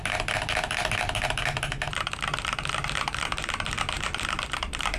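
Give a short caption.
Fast typing on mechanical keyboards (a Keychron K8 Pro, a Keydous NJ80 and a Nuphy Air75), a quick run of key clacks.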